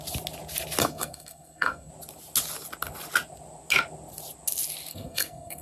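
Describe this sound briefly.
Glossy slime squeezed out of a plastic container and squished between fingers.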